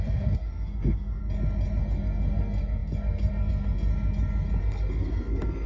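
Freight train of hopper cars rolling past: a steady low rumble that holds at an even level.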